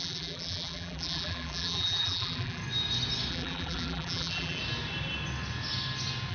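Small birds chirping in the background, short high calls repeating a few times a second over a low steady hum.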